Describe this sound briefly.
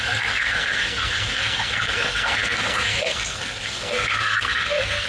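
Hot oil in a wok sizzling and crackling steadily around floured beef slices being deep-fried in a wire strainer.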